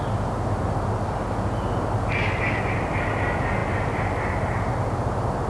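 A harsh, drawn-out call from a distant bird starts about two seconds in and fades away over a couple of seconds, over a steady low background rumble.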